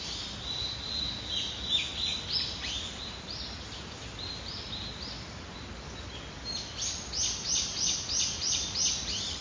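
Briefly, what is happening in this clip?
Small songbirds chirping and singing: many short high chirps scattered throughout.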